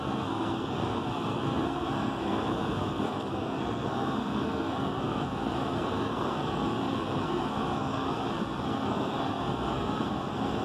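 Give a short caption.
Steady vehicle noise with a constant low hum: a small transit shuttle bus standing with its engine idling.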